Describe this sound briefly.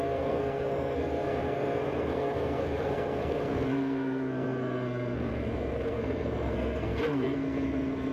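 Suzuki GSX-R1000 sport bike's inline-four engine running under way at steady, slowly climbing revs.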